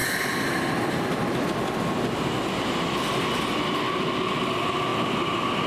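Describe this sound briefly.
Keikyu commuter trains running through an underground station platform.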